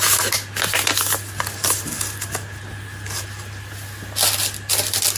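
Light rustling of a kraft paper sack and small clicks as rolls of washi tape are handled and set down on a felt mat, in a quick cluster near the start and once more briefly near the end, over a faint steady low hum.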